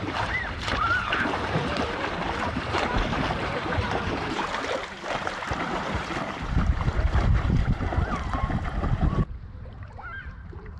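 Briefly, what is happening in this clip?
Lake water splashing and sloshing close to the microphone as someone moves through it in the shallows.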